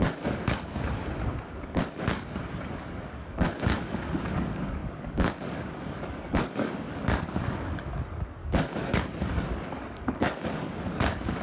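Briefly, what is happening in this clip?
Wolff 16-shot pyromold firework cake firing its shots in sequence.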